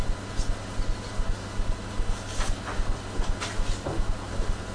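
A loud, steady low hum with a rhythmic low throbbing pulsing several times a second, and a few faint clicks.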